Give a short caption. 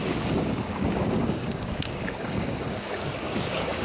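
Strong wind gusting across the microphone in an uneven rush.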